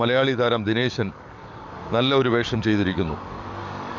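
A man talking into a handheld microphone in two short bursts, with a steady bed of road traffic noise behind him that swells a little near the end.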